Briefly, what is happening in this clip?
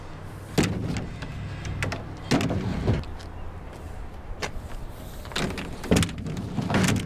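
Building materials (a wooden post, lengths of PVC conduit, coils of wire) being loaded into a wooden-sided utility trailer: repeated knocks and clattering thumps at irregular intervals, over a steady low rumble.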